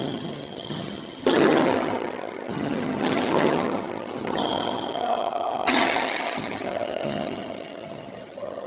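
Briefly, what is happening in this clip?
Squash rally.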